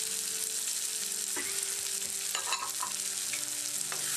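Green capsicum and peas sizzling in hot oil and masala in a kadhai, with a steady hiss. From about one and a half seconds in, a wooden spatula stirs them, scraping and clicking against the pan several times.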